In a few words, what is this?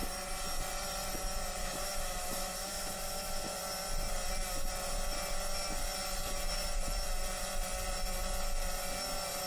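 drone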